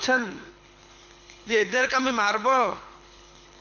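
Steady electrical mains hum, heard plainly in the pauses between two short phrases of a man's voice reciting through a microphone.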